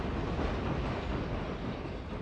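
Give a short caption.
Train running, a dense rumble with fast rail clatter, gradually fading away.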